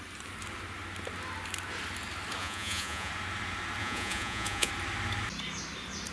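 Wood fire burning under a cooking stove: a few sharp scattered crackles and pops over a low steady rumble.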